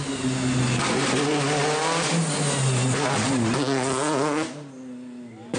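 Peugeot 208 T16 rally car's turbocharged four-cylinder engine at full race revs through a corner, its note rising and falling with throttle and gear changes before dropping away about four seconds in. After an abrupt cut near the end, the engine is heard revving again.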